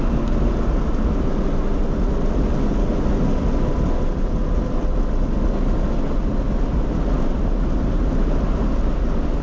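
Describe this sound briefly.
Steady, loud wind and road noise inside the cabin of a Toyota GT86 at speed on a racetrack.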